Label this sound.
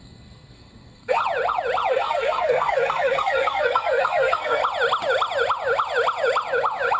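megaphone siren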